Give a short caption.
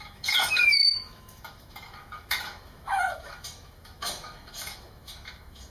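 African grey parrot babbling: a string of short whistles, clicks and squeaky calls.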